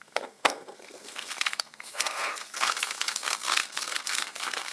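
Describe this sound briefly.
White mailer bag crinkling and crumpling in irregular bursts as it is handled, cut open with a utility knife and torn, with short pauses between bursts.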